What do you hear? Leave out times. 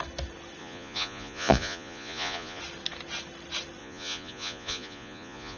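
Kitchen knife chopping on a wooden cutting board through fresh dill and boiled eggs.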